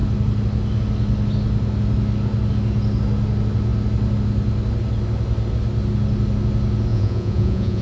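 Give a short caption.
A steady low mechanical hum throughout, with faint short bird chirps above it.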